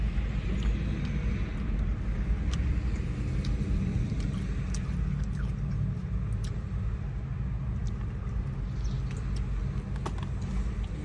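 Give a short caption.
Close-up chewing and mouth sounds of someone eating a burrito, with scattered soft clicks and smacks, over a steady low rumble inside a car.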